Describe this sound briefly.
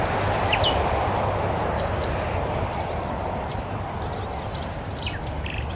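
Small songbirds giving short, high chirps and calls scattered throughout, over a steady low background rumble.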